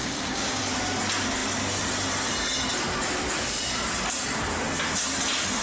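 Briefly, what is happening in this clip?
Steady machine noise, an even hiss with a low hum, from a gasket-rolling machine for round ventilation ducts and the production machinery around it.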